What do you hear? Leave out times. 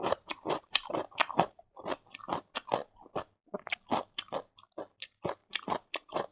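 Close-up chewing and crunching of a mouthful of food, with many short sharp crunches and wet mouth clicks: rice mixed with cooked greens and a bite of fresh cucumber, eaten by hand.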